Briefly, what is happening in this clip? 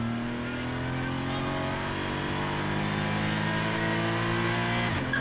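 Porsche GT4's flat-six engine under full-throttle acceleration, heard from inside the race car's cabin.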